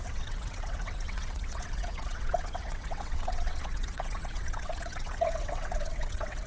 A car passing nearby.
SD-702, Me-64, NOS
Uccle, Belgium, 10 January 2012, 11:03